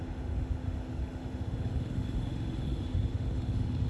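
Willys Jeep engine idling with a steady low hum.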